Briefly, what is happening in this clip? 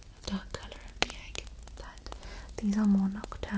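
Fingertips and nails tapping and scratching on the hard painted shell and glitter inlay of a handmade dragon egg prop, in sharp, irregular clicks close to the microphone. Soft whispered vocal sounds come and go in between.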